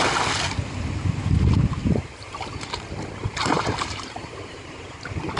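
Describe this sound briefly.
Pond water splashing as a large netted fish thrashes in a man's grip.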